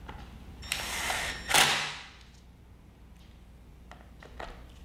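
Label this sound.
cordless drill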